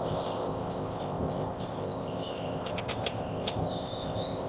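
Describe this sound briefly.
Birds chirping almost continuously over a steady background hiss, with a few short pauses in the calling and a few faint clicks.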